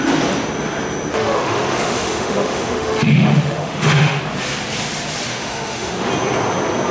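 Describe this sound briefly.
Workroom ambience of a bakery production line: a machine hums steadily with a thin high whine, while metal trays and a steel ring cutter knock and clatter as sponge cake layers are handled.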